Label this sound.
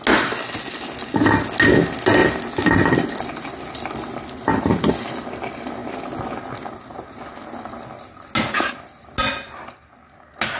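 frying bacon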